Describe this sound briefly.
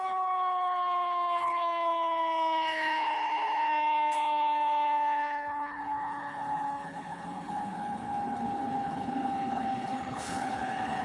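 Fire engine siren sounding, its pitch falling slowly and steadily as it winds down.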